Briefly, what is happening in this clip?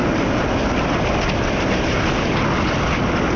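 Off-road enduro motorcycle engine running hard, its revs rising and falling repeatedly as the bike rides a muddy track, with wind noise and splashing underneath.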